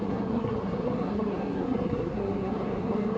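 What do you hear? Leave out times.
Predator 9500 inverter generator's 459cc engine running steadily under a heavy electrical load of about 7 kilowatts, close to its 7,600-watt running rating.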